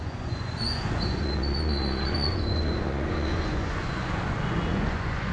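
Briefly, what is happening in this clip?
Yamaha R6 sport bike's inline-four engine with Akrapovic exhaust running steadily on the move, with road and wind noise and city traffic around it.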